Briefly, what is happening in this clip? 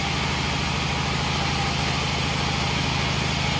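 A 42-inch bandsaw mill running steadily as its blade rips a teak plank lengthwise.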